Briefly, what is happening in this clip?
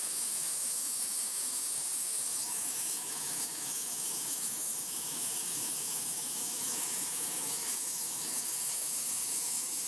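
Hand-held gas flame torch hissing steadily while it heats the edge of a steel cane-sugar shredder hammer for brazing with a flexible hardfacing cord.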